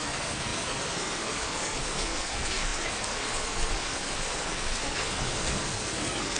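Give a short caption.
Heavy rain falling steadily, a dense hiss thick with the patter of individual drops striking a roof.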